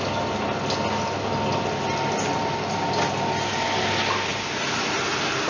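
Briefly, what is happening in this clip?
Rubber sheeting mill running, its rollers pressing a wet latex sheet, with a steady hum and a rushing, splashing noise like running water.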